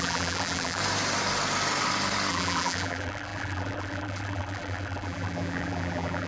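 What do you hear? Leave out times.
Log lathe milling a round notch into a log: its electric cutter motor hums steadily under the dense hiss of the cutter chipping wood.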